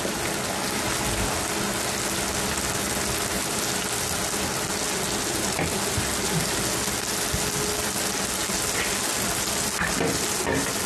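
Onion-tomato masala with chilli powder and chopped bajji chillies sizzling as it fries in oil in a pan. A few sharp knocks come through it, one about halfway and three near the end.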